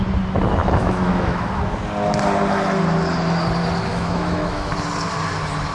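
Race car engines running, with the engine note sliding slowly lower from about two seconds in.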